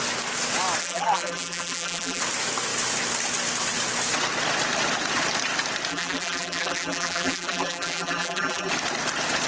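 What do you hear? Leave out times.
Steady rush and splash of water as live trout are flushed from a stocking truck's tank and down a chute, the fish churning in the water.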